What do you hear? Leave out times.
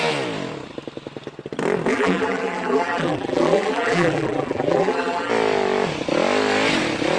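Enduro dirt bike's engine, heard from the rider's helmet, revving up and down hard under load as it is ridden.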